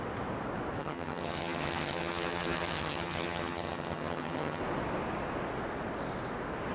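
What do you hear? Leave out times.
Steady rushing noise like surf or wind.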